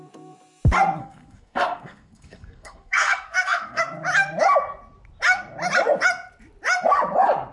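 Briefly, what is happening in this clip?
A small dog and a white cockatoo barking, the cockatoo mimicking the dog's bark. The barks come as rapid clusters of short yaps, with brief pauses between clusters.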